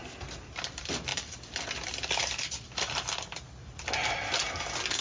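Paper tea bag packets crinkling and rustling as they are picked up by hand and packed into their box, in an irregular string of light rustles and taps.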